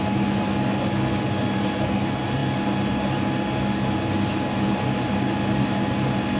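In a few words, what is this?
hum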